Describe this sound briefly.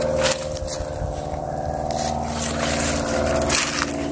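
Footsteps crunching and swishing through dry fallen leaves and tall dead grass, with a steady low hum of several held tones underneath.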